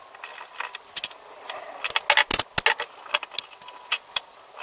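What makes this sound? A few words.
spray can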